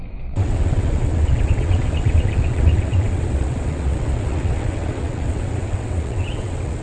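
Outdoor ambience with a steady low rumble and faint insect chirping: a run of quick high chirps about one and a half seconds in, and a single short chirp near the end. The sound changes abruptly about half a second in.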